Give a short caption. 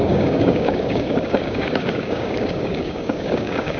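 Mountain bike rolling along a dirt singletrack.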